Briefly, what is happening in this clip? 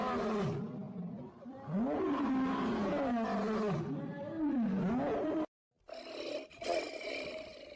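A large wild animal roaring, in two edited clips.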